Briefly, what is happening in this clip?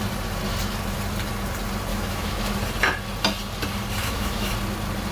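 Lauki and chana dal curry sizzling and simmering in a kadhai on a gas flame, over a steady low hum.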